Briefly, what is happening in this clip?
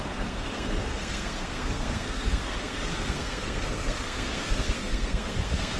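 Wind buffeting the microphone: a steady, fluctuating rushing noise with heavy low rumble.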